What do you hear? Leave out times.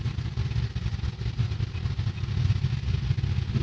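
Steady low rumble of road traffic.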